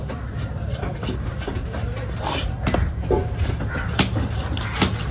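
Heavy fish-cutting cleaver chopping through a large fish's head into a wooden chopping block: a few separate sharp chops, about one at the start and three more in the second half, over a steady low background rumble.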